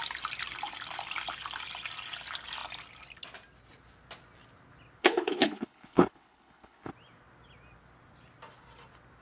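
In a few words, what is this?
pouring water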